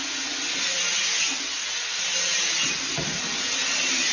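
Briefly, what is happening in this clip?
Dishes being scrubbed by hand at a kitchen sink.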